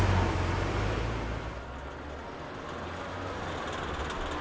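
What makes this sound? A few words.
car engine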